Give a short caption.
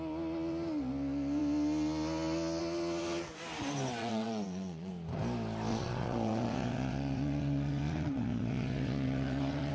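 Rally car engine at full throttle on a special stage, the pitch climbing and dropping back sharply at each gear change.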